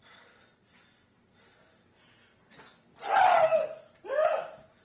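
Two short, loud shouted yells from a person's voice, one right after the other about three seconds in: karate shouts.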